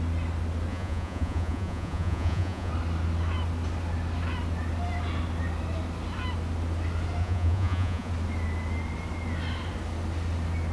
Soundscapes > Urban
Summer Evening in a Residential Area of St Petersburg
Ремонт улицы возле 539 школы Санкт-Петербурга. Спальный район, 25 июля 2025 года Street repair near School No. 539 in St. Petersburg.Residential area, recorded on July 25th, 2025 using ZOOM IQ7.
Russia, City, Urban, Street, Saint-Petersburg